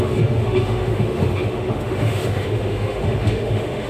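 Steady low rumble of a passenger train running, heard from inside the coach, with a faint steady hum over it.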